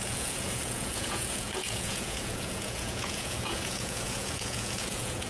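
Omelette faintly sizzling in a nonstick frying pan while a spatula cuts through it. There are a few light taps and scrapes of the spatula on the pan, the sharpest click about four and a half seconds in.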